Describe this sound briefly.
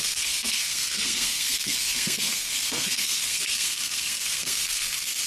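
Butter sizzling steadily in a hot frying pan, with the scrape and clink of a fork and spatula scooping chopped salmon out of the pan.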